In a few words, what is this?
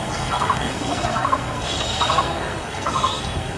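bird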